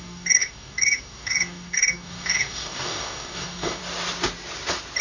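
Cricket chirping at a steady pace of about two short chirps a second. About halfway through the chirps pause while a hiss with a few sharp clicks takes over, and they resume near the end.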